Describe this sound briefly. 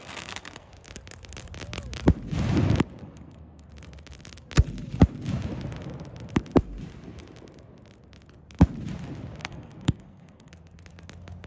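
Believe 'Bigfoot' 25-shot salute cake firework firing.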